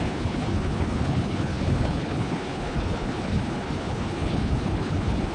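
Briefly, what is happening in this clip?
Steady, even rush of fast water pouring through a dam and down the river.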